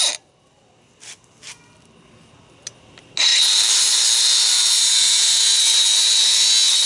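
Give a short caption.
Power tool cutting through a braided steel turbo oil drain line: a loud, steady, high-pitched whine. It comes in three runs, each winding down as it stops.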